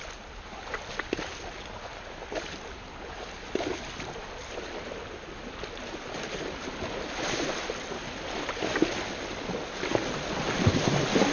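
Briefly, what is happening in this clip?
Horse wading through high, rain-swollen creek water.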